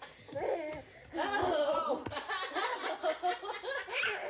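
Women laughing heartily, with a baby's voice mixed in among the laughter.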